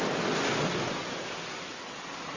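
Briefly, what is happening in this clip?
Rushing water from a dam spillway's gates discharging.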